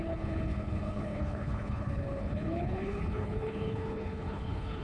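Civil-defence air-raid siren wailing: its pitch sinks slowly, swings back up about two and a half seconds in, then holds steady. This is the citywide 'W' Hour remembrance signal for the Warsaw Uprising, heard over a low rumble of street traffic.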